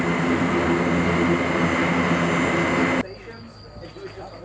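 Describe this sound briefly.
Turbine aircraft engines running: a loud steady rush with a high whine over a low hum.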